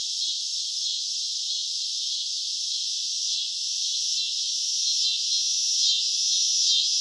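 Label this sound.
cicada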